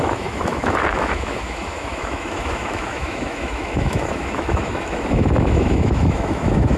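Wind buffeting the microphone of a moving bicycle: a steady rushing noise with irregular low rumbling gusts, heaviest from about five seconds in.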